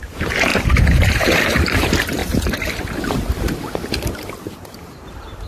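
Water splashing, with quick crackling spatters, starting about half a second in and fading away over the following seconds.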